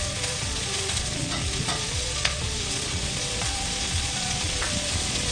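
Chopped onion, celery and carrot sizzling steadily in oil in a cast iron Dutch oven as they cook down, with a few light clicks.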